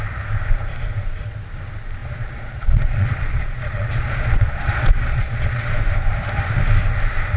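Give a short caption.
Wind rushing over a helmet-mounted camera's microphone while skiing downhill, with skis running over snow.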